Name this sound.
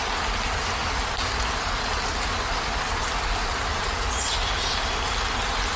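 rain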